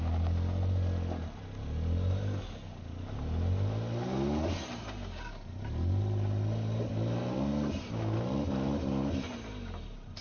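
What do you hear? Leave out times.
Suzuki Jimny JA11's small three-cylinder turbo engine, revving up and easing off again and again as it crawls under load up and down steep dirt mounds.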